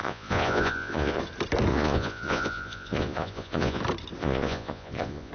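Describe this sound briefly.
Dogs whining in three short high notes among many knocks and clicks, as the dogs move about close to the phone.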